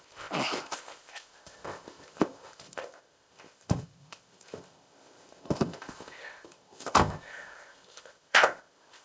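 Cardboard box and foam packing being handled: scattered knocks, thuds and rustles as a boxed UPS in foam end caps and plastic wrap is lifted out and set down on a table.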